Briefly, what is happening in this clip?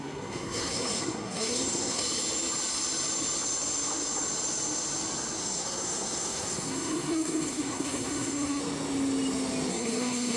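Transperth A-series electric multiple-unit trains running through the station, with a steady rumble of wheels on rail and whining tones that glide up and down in pitch.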